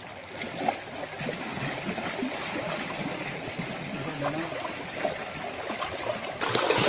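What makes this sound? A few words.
waves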